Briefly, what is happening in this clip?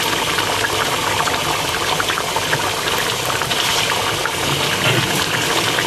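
Beef curry boiling in a non-stick pot: a steady bubbling hiss with many small pops.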